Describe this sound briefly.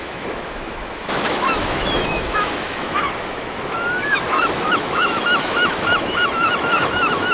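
Sea surf and wind on the microphone, rising and falling in surges.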